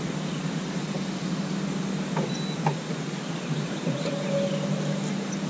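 An angler reels in a hooked bass on a bent rod: a faint steady low hum, a couple of light clicks near the middle, and a short steady whine about three and a half seconds in.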